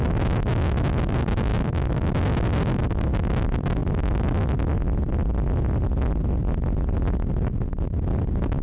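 Storm wind blasting the microphone, a loud, steady rumble, over heavy surf breaking and washing up the beach.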